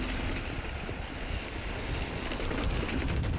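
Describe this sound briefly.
Santa Cruz Nomad mountain bike rolling over a dirt and rocky singletrack, its tyres running on the trail with wind rushing over the camera microphone.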